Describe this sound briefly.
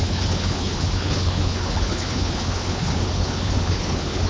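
Harvest machinery running steadily: a heavy diesel engine's low hum under a broad, even rushing noise, with no change in pace.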